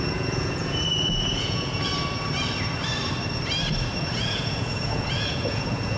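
A run of short, high chirping calls, about one or two a second, starting about one and a half seconds in. Under them are a steady high-pitched whine and a low background rumble.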